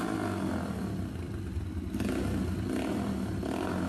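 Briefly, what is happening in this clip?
Yamaha YBR 125G's single-cylinder four-stroke engine, breathing through an aftermarket SC Project-style cut exhaust, idling steadily.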